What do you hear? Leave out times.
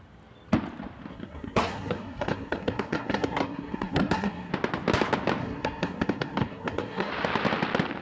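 Aerial fireworks shells bursting.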